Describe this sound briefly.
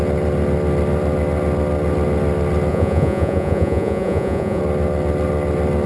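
The engine and pusher propeller of an HM-1000 Balerit ultralight running on the ground, loud and steady.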